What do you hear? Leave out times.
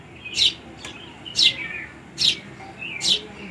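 A small bird chirping over and over.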